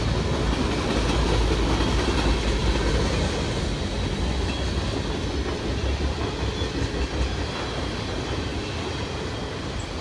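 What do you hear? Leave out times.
Freight cars of a mixed manifest train rolling past on steel wheels.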